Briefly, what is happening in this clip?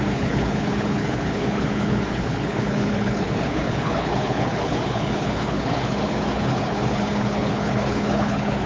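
Hong Kong MTR M-Train standing at the platform with a steady hum from its ventilation.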